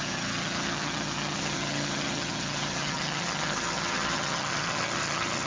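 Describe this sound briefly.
Pressure washer running steadily: the machine's engine drones continuously under the hiss of the high-pressure water jet striking wooden fence boards.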